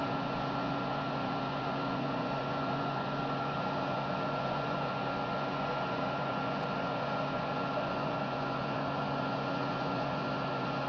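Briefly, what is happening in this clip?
Hemp-lime spraying rig running steadily as the mix is blown through the hose and out of the nozzle: a constant machine hum and whine over a loud hiss of air and spray.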